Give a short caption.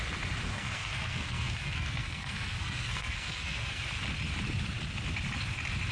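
Wind buffeting an action camera's microphone in uneven gusts, with a steady higher hiss that fits skis gliding on a packed snowmobile track.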